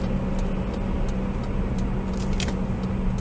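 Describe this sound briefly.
A car driving, heard from inside the cabin: a steady low hum of engine and road noise with light, irregular ticking clicks over it.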